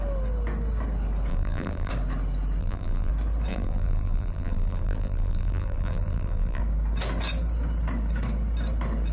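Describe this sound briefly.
Caterpillar hydraulic excavator's diesel engine running under load, a loud steady low drone, with knocks of the bucket and rock now and then.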